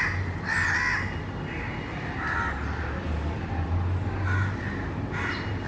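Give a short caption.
Crows cawing over and over among other birds' shorter calls and chirps.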